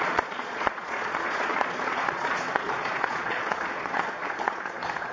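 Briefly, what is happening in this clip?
Crowd applause, many hands clapping, easing off gradually.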